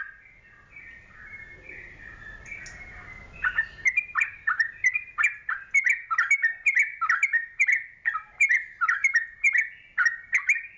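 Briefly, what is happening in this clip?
Yellow-vented bulbul (trucuk) singing fast, continuous runs of short chattering notes.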